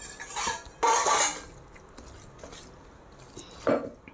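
Stainless steel plates and a steel bowl clattering and scraping on a tabletop as rice and curry are mixed by hand, loudest about a second in, with another short clink near the end.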